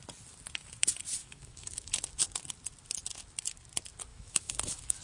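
A small twig and pine-needle fire crackling, with many irregular sharp snaps and pops as the kindling catches.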